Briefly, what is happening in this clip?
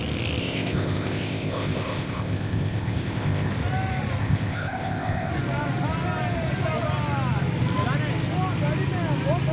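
Motorcycle and car engines running in a slow-moving road procession.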